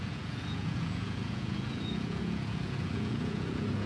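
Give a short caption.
Dense street traffic, mostly motor scooters and cars passing close by with their engines running in a steady low rumble.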